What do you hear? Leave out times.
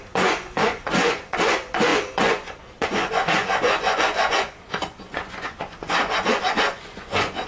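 Hand file rasping back and forth across the sawn end of a small wooden block, smoothing the freshly cut edge.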